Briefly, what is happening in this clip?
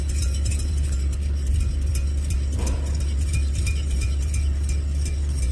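A metal spoon beating a thin pandan mixture in a ceramic bowl.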